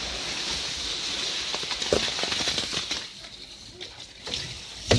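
Door handle of a cast-iron red telephone box being turned and the heavy door pushed open: a steady hiss, then a few clicks and a loud metallic clunk near the end.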